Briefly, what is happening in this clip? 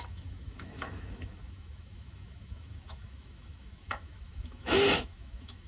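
Small scattered clicks and taps of metal tweezers against a plastic parts tray and the thermostat housing while a tiny part is picked up.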